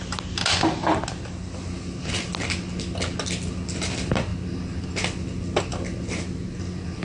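A baby's hand knocking and clicking at a hard plastic activity toy with a rotary dial: scattered sharp taps and clicks, the loudest about two-thirds of a second in, over a low steady hum.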